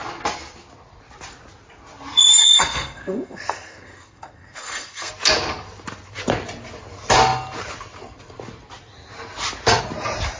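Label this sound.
chop saw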